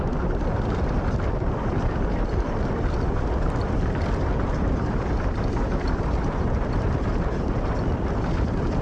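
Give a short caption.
Wind buffeting the camera microphone and knobby mountain-bike tyres rumbling over a bumpy dirt trail during a fast descent, a steady rushing noise with scattered small clicks and rattles.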